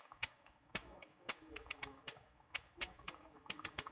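Chicken soup boiling hard in a pan under a glass lid: irregular sharp pops and clicks, about three a second.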